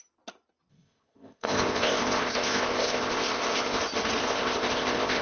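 A couple of sharp clicks, then a Micro Uzi submachine gun firing one long full-automatic burst of about four seconds: an accidental discharge. The burst stops abruptly and leaves a short ringing tail.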